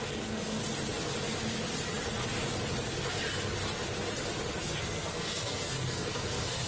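Pressure washer running steadily with a hum, its high-pressure water jet hissing as it sprays a motorcycle, with street traffic behind.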